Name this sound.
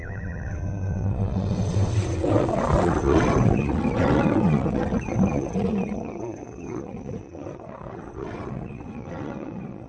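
lion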